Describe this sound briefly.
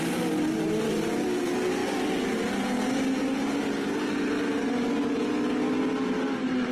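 A pack of speedway race cars' engines running together, their pitch rising and falling as they circle the dirt track.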